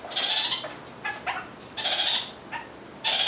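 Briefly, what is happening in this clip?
Kakariki (red-crowned parakeet) giving short, bleating calls, the goat-like call the bird is named for in German. There are about six calls.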